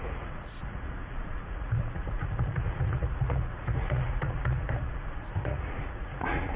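Computer keyboard keys clicking in a short burst of typing, about two or three keystrokes a second, mostly from about one and a half seconds in until near the end.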